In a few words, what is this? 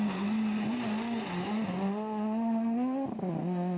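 rally car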